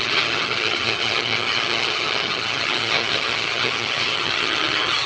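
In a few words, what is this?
blender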